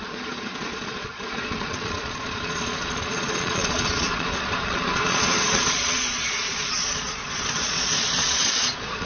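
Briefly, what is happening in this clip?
Wood lathe spinning a large wooden blank while a hand-held turning tool cuts into it.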